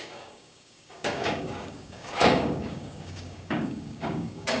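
Aftermarket sheet-metal front fender clunking and knocking against a 1966 Ford Bronco's body as it is hung in place. It makes a series of sudden knocks, each with a short metallic ring, starting about a second in; the loudest comes near the middle.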